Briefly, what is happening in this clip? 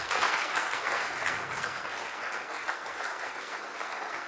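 Audience applause.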